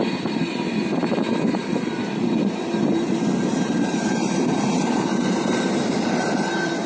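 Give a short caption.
Jet airliner's engines running as the plane rolls along the runway: a steady rushing noise with a faint high whine.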